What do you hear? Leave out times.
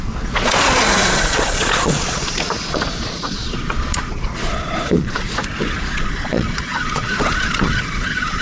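Water lapping against a plastic fishing kayak's hull on open sea.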